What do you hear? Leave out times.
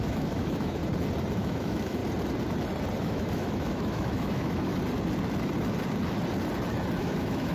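A whole stock of fireworks going off by accident in a dense, unbroken barrage: many overlapping bangs and crackles merging into a steady rumble.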